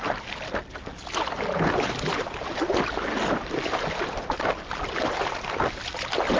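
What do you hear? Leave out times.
Sea water splashing and slapping irregularly against the nose of a stand-up paddleboard as it is paddled through light chop.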